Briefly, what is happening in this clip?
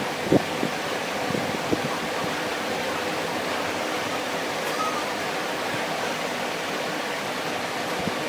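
Steady hiss of background noise.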